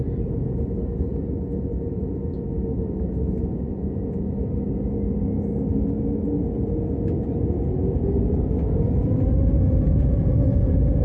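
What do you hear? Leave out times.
Airliner jet engines heard from inside the cabin, spooling up from a steady idle to takeoff thrust.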